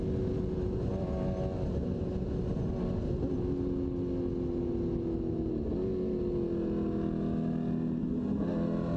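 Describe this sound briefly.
2002 Suzuki GSX-R1000's inline-four engine running at speed, heard from on board with heavy wind noise.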